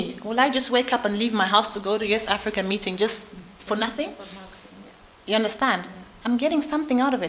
VHS, Hamm, Germany - I want to do something....
Khanyie picks up... raises question... how can we come together and support each other...
5 July 2014, ~13:00